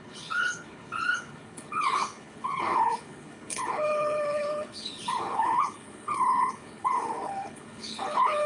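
Puppy whining and crying in a run of short high whimpers, with two longer drawn-out howling cries, one about three and a half seconds in and one near the end. It cries as its freshly cropped ear is being sutured.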